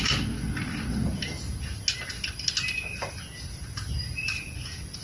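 Small clicks and taps as a hand works the drain plug on a Kubota tractor's engine oil pan, with two sharper clicks just after the start and scattered lighter ticks after.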